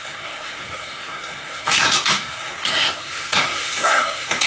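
Steel slotted spatula scraping and clinking against a kadai as drumstick sambar is stirred, four or five strokes in the second half, some with a short metallic ring. Under it a steady sizzle from the hot pan.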